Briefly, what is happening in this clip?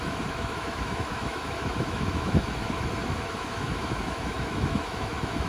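Cooling fans of a Dell Compellent SCV2020 storage array running with a steady whir, a few faint steady tones in it.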